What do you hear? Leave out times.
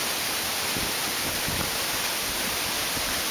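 Waterfall rushing.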